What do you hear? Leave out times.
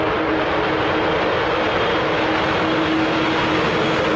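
Avro Vulcan XH558's four Rolls-Royce Olympus turbojets at full take-off power, with the Vulcan's characteristic howl.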